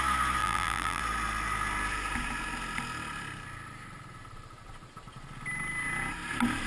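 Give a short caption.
Ski-Doo Tundra snowmobile's two-stroke engine working through deep powder.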